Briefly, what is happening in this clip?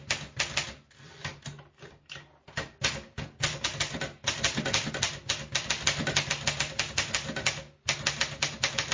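Rheinmetall manual portable typewriter.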